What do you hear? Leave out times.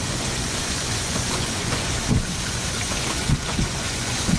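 Water running steadily from a tap with a full, even rush, broken by a few dull knocks.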